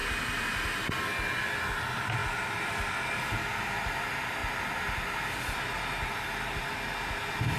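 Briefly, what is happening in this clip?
Newly fitted cooling fan in an Opus BT-C3100 battery charger running steadily, a hiss of moving air with a thin high whine. It spins too loudly, and the owner suspects it is running at full speed.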